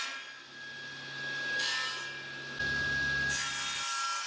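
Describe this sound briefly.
A few knocks and clicks of handling.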